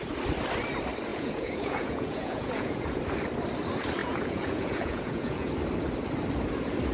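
Ocean surf breaking on a sandy beach, a steady wash of waves, with wind buffeting the microphone and faint voices of beachgoers behind it.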